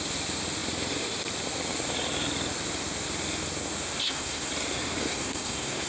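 Puma purring steadily while rubbing its head against a person's face, under a steady high hiss. A sharp short click sounds a little past three and a half seconds in.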